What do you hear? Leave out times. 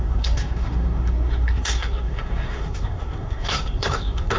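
Irregular plastic and metal clicks and knocks as a PC's metal drive cage is lifted out and a hard drive in a green plastic tool-less caddy is unclipped and pulled free.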